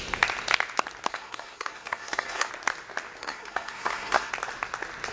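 Audience applauding: many hand claps that thin out and fade over the last second or so.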